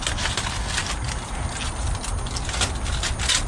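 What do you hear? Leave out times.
Aluminium foil packets crinkling and clicking against a metal grill grate as they are handled and set in place: irregular small clicks and rustles over a steady low rumble.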